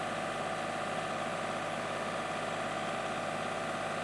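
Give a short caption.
Kubota L3301 HST tractor's three-cylinder diesel engine running steadily, its note shifting slightly a few times as the backhoe works to lift the log.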